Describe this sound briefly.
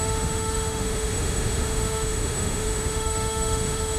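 A model aircraft's motor and propeller whining at a steady pitch, heard from the camera on board, with wind rushing over the microphone underneath.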